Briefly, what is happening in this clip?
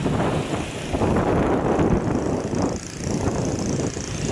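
Wind buffeting the microphone of a camera carried on a moving bicycle: a loud, uneven rumbling noise that rises and falls.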